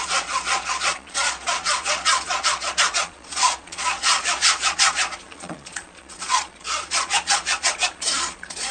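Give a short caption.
Metal spoon scraping against a stainless-steel mesh strainer in quick repeated strokes, pressing blended watermelon pulp through to strain off the juice.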